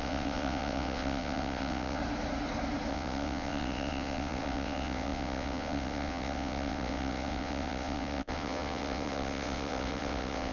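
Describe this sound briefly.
A train at a station platform, running with a steady mechanical hum.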